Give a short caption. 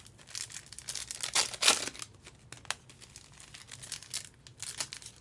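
Foil trading-card pack wrappers being torn open and crinkled.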